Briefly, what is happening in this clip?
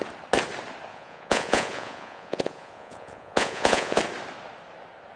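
Two 13-shot consumer fireworks cakes (Badar & Blaze Magnum) firing together: about a dozen sharp bangs at uneven intervals, some in quick pairs, each trailing off.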